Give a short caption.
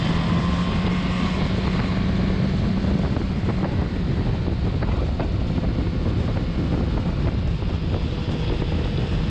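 Suzuki GSX-S750's four-cylinder engine running under way, heard from the rider's position under heavy wind noise on the microphone.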